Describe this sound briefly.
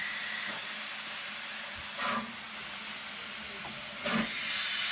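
BR Standard 9F 2-10-0 steam locomotive standing and hissing steam, with a few sharp metallic knocks.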